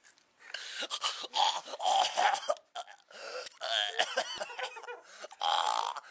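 A man's voice making loud, wordless choking cries in about four long stretches, the pitch wavering, as he acts out being killed.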